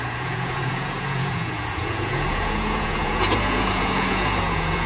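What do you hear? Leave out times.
Escorts Digmax backhoe loader's diesel engine running as the backhoe arm works.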